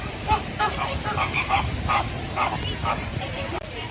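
A flock of flamingos calling: a flurry of about ten short, goose-like honks in quick succession.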